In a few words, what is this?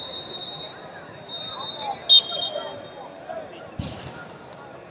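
whistle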